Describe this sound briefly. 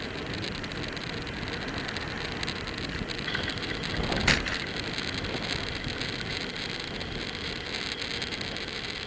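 Steady rush of wind on a bicycle camera's microphone with tyre noise on the road as the bike rides along, broken by a few sharp knocks.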